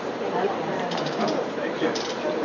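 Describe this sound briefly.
Low, indistinct chatter of several people talking in a large hard-walled room.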